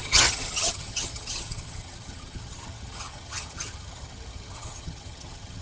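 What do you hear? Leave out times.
Brushless electric RC buggy pulling away and driving across grass.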